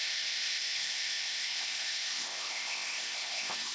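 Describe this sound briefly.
Large log band sawmill running, a loud, steady high hiss, with a few short knocks as logs are handled at the carriage.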